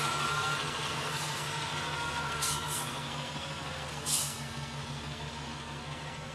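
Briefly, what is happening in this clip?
A KME fire engine's diesel engine running as the truck backs into the station bay, growing fainter as it moves away.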